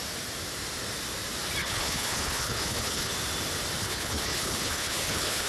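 Steady rushing of water from the river cascades, a little louder about one and a half seconds in.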